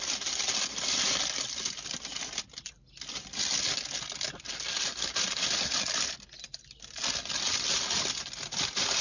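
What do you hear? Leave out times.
Paper cookie bag crinkling and rustling as it is opened and the cookies are pulled out, in three long stretches with short pauses between.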